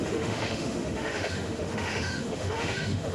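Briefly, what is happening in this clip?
Double-stack container well cars rolling past at close range: a loud, steady rumble of steel wheels on rail with clickety-clack over the joints.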